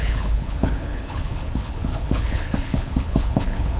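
Pastel pencil scratching across textured pastel paper in short, quick strokes, about three a second, as light colour is worked onto the branches of a drawn tree.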